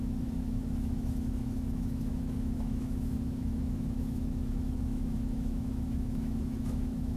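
Steady low background hum, unchanging throughout, with no other clear sound.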